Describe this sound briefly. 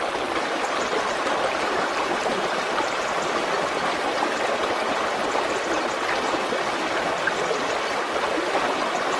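Rushing, gurgling water of a karst stream in spring flood, running fast over stones.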